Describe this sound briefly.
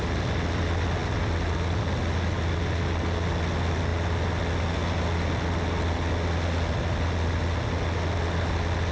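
Cessna 172S Skyhawk's four-cylinder Lycoming engine and propeller running steadily in flight as a deep, unchanging drone, mixed with wind rushing over the wing-mounted camera's microphone.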